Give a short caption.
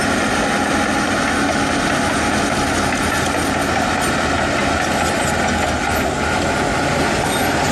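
Diesel engine of heavy earthmoving machinery running steadily under work.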